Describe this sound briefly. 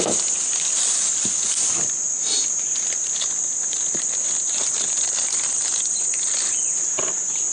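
Steady high-pitched buzz of insects in the grass. Over it, a plastic bag crinkles and a fitting is handled.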